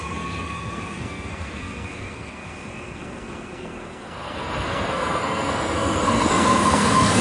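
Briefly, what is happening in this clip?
A double-deck regional express train running slowly along the tracks with a steady high-pitched whine over its rumble.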